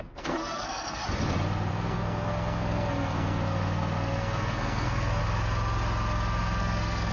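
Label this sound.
lawn mower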